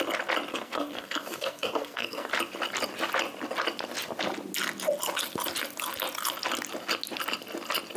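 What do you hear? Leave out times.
Wet chewing and mouth sounds of someone eating rapokki (rice cakes and ramen noodles in spicy sauce), with dense small smacks and clicks throughout.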